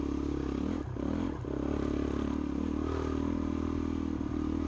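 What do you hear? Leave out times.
Suzuki DR-Z400's single-cylinder four-stroke engine running on a dirt trail ride, its note dipping briefly several times and picking back up, with rattling and clatter from the bike over rough ground.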